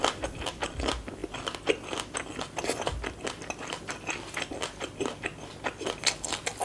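Close-miked chewing of crunchy shredded green papaya salad, a steady run of many small irregular crunches.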